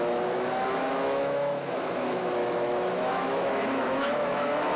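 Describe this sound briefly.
Ford Fiesta 1.4 Zetec four-cylinder race car engine pulling hard at high revs, heard from inside the cockpit, with other race cars close around.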